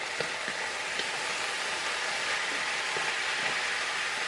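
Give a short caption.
Ground beef sizzling as it fries in an enamelled skillet, with a wooden spatula scraping and tapping against the pan as the meat is stirred and broken up. The sizzle is a steady hiss, with scattered short clicks from the spatula.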